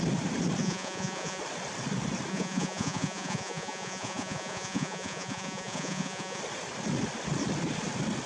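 Steady rushing noise of flowing water, with wind gusting on the microphone. Faint short high ticks come every second or so over it.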